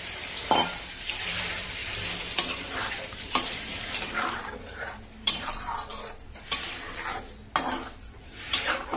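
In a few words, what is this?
stirring pan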